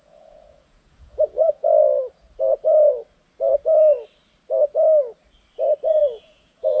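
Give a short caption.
Spotted dove cooing.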